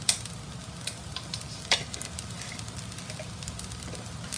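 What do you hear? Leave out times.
Wooden spatula stirring and turning fried rice in a nonstick frying pan, with a steady sizzle.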